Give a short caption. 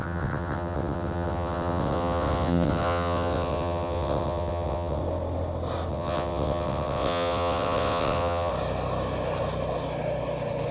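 Motorcycle engine running at a steady speed while riding, under steady wind and road noise.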